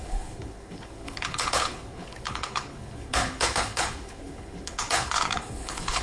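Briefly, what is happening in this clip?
Small plastic clicks and taps in short clusters from a VW Golf 5 instrument cluster being handled, as its gauge needles are pressed onto their shafts and turned.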